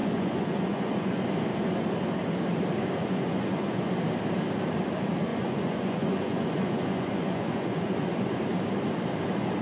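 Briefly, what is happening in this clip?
Steady in-flight noise inside a KC-10 tanker at the boom operator's station: an even, deep rush of airflow and engine drone that does not change.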